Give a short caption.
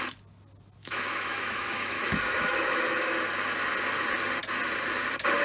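President Zachary T CB radio's speaker hissing with receiver static.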